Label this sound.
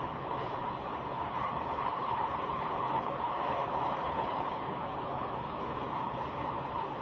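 vehicle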